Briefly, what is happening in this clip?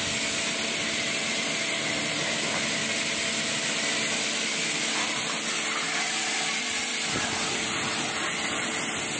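Pressure washer running continuously: a steady motor hum under the hiss of the high-pressure water jet spraying onto the trays.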